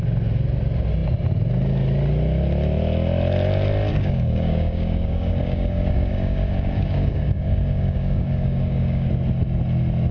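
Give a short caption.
Motorcycle engine running under way, picked up by a camera mounted on the bike.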